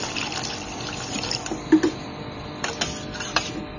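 Water poured from a plastic bottle into a steel bowl of curd, followed by a few light clicks in the second half.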